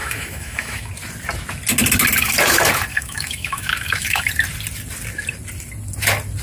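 Water sloshing and dripping as hands wash leafy greens in a small saucepan, with a louder stretch of splashing about two seconds in, then scattered drips and splashes.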